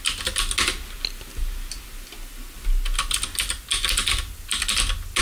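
Computer keyboard typing in short bursts of keystrokes with brief pauses between them.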